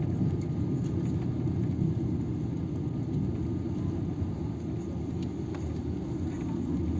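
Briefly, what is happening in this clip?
Cabin noise of a Boeing 777-300ER rolling out on the runway just after landing: a steady deep rumble of engines and wheels that slowly dies down as the airliner slows, with a few faint clicks.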